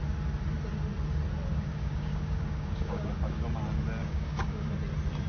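Boeing 787 passenger cabin noise: a steady low rumble with a faint steady hum, under faint voices of other passengers. Two short clicks fall about three and four and a half seconds in.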